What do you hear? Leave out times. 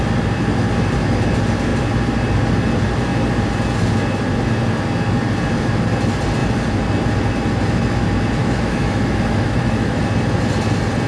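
Steady whirring hum of running equipment.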